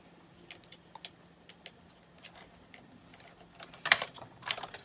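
Light plastic clicks and taps from fingers handling the small parts and wiring of an Axial SCX-24 1/24-scale RC crawler, then a louder clatter about four seconds in as the truck is lifted and handled.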